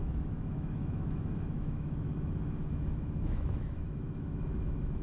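Steady drone of a moving bus, engine and road noise as heard from inside the passenger cabin, with a faint steady high whine.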